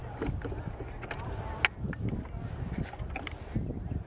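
Wind buffeting the camera microphone in a low rumble, with distant voices from players and spectators. One sharp knock about two seconds in.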